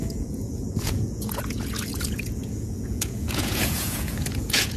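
Wet sand and shallow water being scraped and stirred with a small hand tool while digging for clams: a few brief scrapes and a watery trickle, with one sharp, louder sound near the end.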